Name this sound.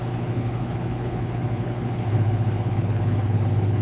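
hum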